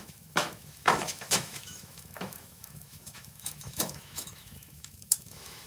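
Footsteps on wooden floorboards: a few heavy knocking steps close together, then slower, spaced steps over a low steady hum.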